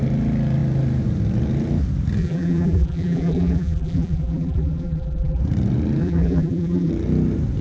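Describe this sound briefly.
ATV engines revving up and down repeatedly as the machines push through a muddy rut in tall grass.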